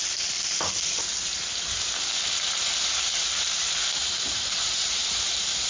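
Chopped onions sizzling steadily in hot oil in a kadai as they are stirred with a silicone spatula, which knocks against the pan several times near the end.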